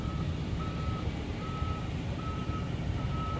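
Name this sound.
reversing alarm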